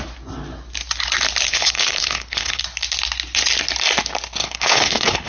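A trading-card pack's plastic wrapper crinkling and tearing as it is opened, in dense bursts from about half a second in.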